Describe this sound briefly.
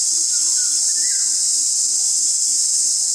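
Loud, steady, high-pitched drone of insects in a forest.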